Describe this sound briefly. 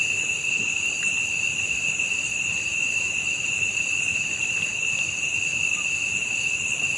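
Crickets and other night insects trilling in a steady, high, unbroken chorus.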